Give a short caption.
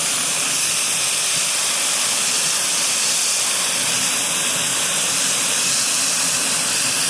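Shark vacuum cleaner running steadily, its crevice tool sucking up glitter around a vacuum dust bin with a constant rushing hiss of air.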